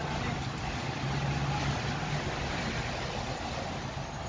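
Hong Kong double-decker tram running slowly along its track: a steady low motor hum over the rumbling noise of wheels on rails, swelling a little in the first half.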